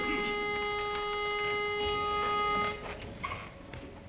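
Pitch pipe holding one steady note, giving the barbershop chorus its starting pitch, then cutting off about three seconds in.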